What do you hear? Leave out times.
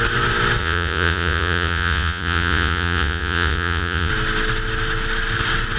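Car engine under hard acceleration on a track lap. Its pitch climbs through each gear and drops at each upshift.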